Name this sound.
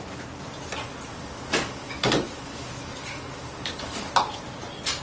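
wok utensils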